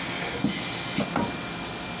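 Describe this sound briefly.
Kitamura MYCENTER 0 vertical machining center running through a looped program with tool changes: a steady running noise broken by sharp clicks and clunks.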